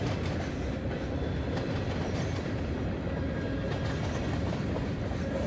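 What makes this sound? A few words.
freight train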